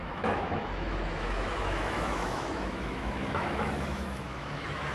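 City street traffic: a steady low rumble of passing vehicles, with a sharp knock about half a second in.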